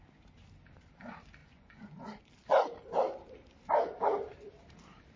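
Giant Schnauzer barking: a couple of soft barks, then two loud double barks about a second apart.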